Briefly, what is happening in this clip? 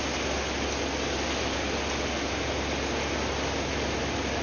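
Tractor-driven multicrop thresher running steadily under load as crop bundles are fed in: a continuous drone of the threshing drum and fans with a low hum from the Mahindra 475 DI SP Plus tractor's diesel engine driving it.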